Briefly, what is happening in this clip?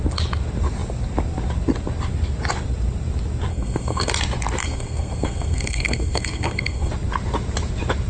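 Biting and chewing a white chocolate fruity cereal crunch protein bar.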